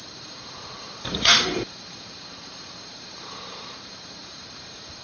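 Crickets chirring steadily in a high, even band, with a single sharp click a little over a second in.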